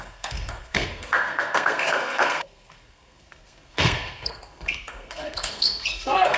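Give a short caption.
Table tennis ball clicking back and forth off bats and table in quick rallies.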